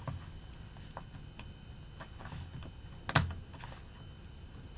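Light clicks and taps of a steel folding knife and its small parts being handled, with one sharper click about three seconds in.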